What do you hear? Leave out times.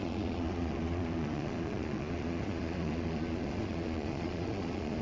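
RESTA mobile crushing and screening line (CH2 jaw crusher, KH3 cone crusher, THH5 horizontal screener) running while it processes stone. The machinery noise is loud and steady, with a constant low hum under it.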